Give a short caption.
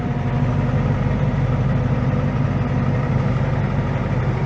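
Ford F350's 7.3-litre V8 diesel engine idling steadily.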